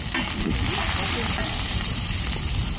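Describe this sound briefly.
Hot mustard oil sizzling in a steel kadai as fried green jackfruit pieces are scooped out with a slotted steel spoon, with a few short clinks and scrapes of the spoon against the pan and colander.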